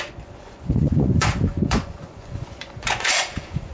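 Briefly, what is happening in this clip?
A few sharp metallic clicks and clacks.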